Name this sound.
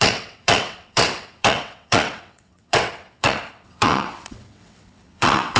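caulking mallet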